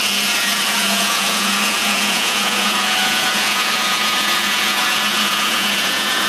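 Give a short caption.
Large circular saw blade of an 1890s steam-powered sawmill ripping a board off a log on the moving carriage.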